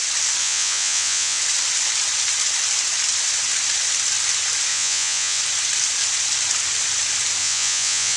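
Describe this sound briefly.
Small waterfall, thin streams of water falling over layered rock ledges and splashing into a shallow pool.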